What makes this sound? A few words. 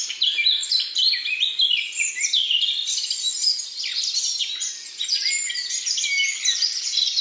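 songbirds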